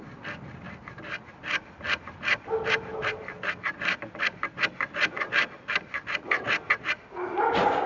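Hand block plane cutting across the grain of cumaru hardwood in quick short strokes, about four rasping cuts a second. Near the end a longer, louder sound with a steady pitch takes over.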